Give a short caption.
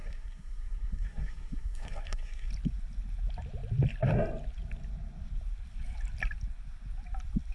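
Muffled underwater water noise heard from a camera just below the surface: a low steady rumble with gurgling and sloshing.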